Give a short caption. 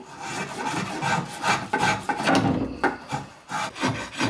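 Hand tool shaving and scraping a wooden axe handle in quick repeated strokes.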